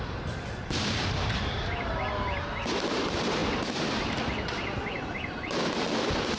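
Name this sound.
fireworks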